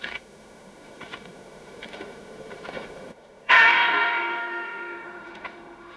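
A large bell struck once about three and a half seconds in, ringing out and slowly fading. Faint scattered short sounds come before it.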